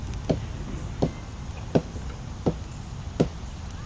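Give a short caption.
Steady, even chopping.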